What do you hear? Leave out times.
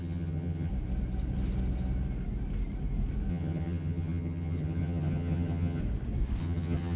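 ADL Dart SLF single-decker bus's diesel engine running under way, heard from inside the passenger saloon; its note shifts up and down as the bus drives, with short interior rattles.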